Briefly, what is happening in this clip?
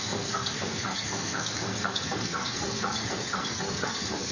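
Pneumatic wire-mesh welding machine for chicken cages running in automatic production: a steady hiss of compressed air over a rapid, regular clacking as it cycles.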